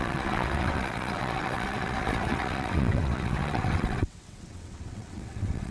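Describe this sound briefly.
Motorboat engine running steadily under way, mixed with wind on the microphone.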